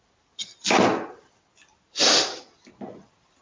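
Two short scraping swishes, about a second and a half apart, of a chef's knife and bell pepper pieces being moved across a wooden cutting board, with a fainter touch after the second.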